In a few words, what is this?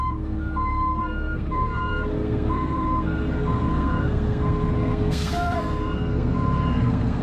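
reversing alarm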